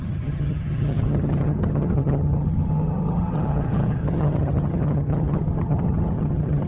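Wind buffeting the microphone of a bonnet-mounted camera on a moving Mazda MX-5 NB, with the car's four-cylinder engine and intake audible underneath. The engine note rises about two seconds in as the car picks up speed, and the whole sound grows louder.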